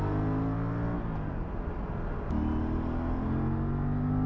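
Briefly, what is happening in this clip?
Aprilia RS 457's parallel-twin engine running under way, its pitch climbing as it accelerates and falling back again several times, over a steady rush of wind and road noise.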